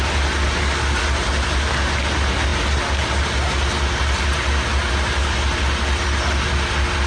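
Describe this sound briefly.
Steady rush of water falling through the stage's water-organ columns over a heavy, fluttering low rumble. Two brief sharp clicks come late on.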